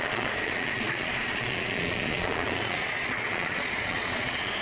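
Big Thunder Mountain Railroad mine-train roller coaster running along its track: a loud, steady rush of wheel and track noise and moving air.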